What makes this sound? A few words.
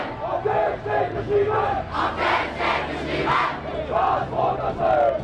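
group chant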